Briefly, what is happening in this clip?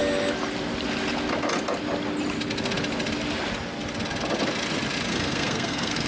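An engine running steadily at idle.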